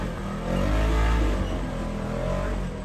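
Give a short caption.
Off-road side-by-side's engine revving up and down in repeated bursts as it crawls up rock ledges.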